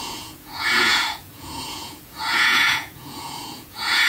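A woman doing Bhastrika (bellows breath): three forceful exhales, about one every second and a half, each driven by pulling the belly in, with a softer, passive inhale between them.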